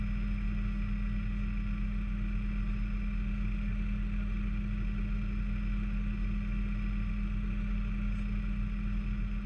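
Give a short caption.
Bell 206A helicopter's Allison 250 turboshaft engine and rotor running steadily, heard inside the cabin: a constant low drone under a steady high turbine whine.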